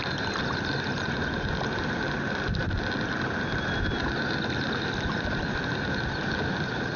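Steady background noise with no clear source, with one low thump about two and a half seconds in and a few faint ticks.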